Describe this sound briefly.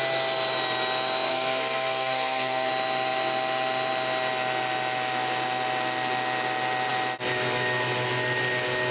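Stihl handheld blower running steadily at high speed, forcing air through a hose into lifting air bags.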